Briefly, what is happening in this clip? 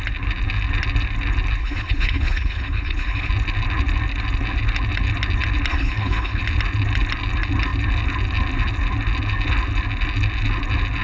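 Steady, loud wind rumble on an action camera's microphone from a track bicycle ridden at race speed, with the hum of the bike rolling underneath.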